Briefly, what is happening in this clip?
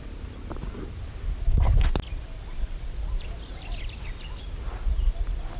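Insects chirring steadily in a high, even tone, with scattered short chirps.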